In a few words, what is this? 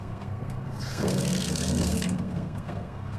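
water tap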